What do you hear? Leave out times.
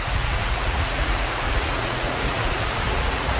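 Strong wind gusting over the microphone.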